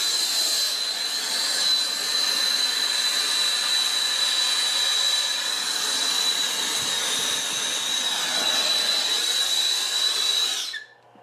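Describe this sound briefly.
Air-acetylene torch with a number 3 tip burning against an aluminium joint to heat it for brazing.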